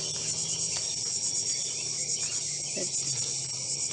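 Steady high-pitched insect chorus, with a faint low hum underneath.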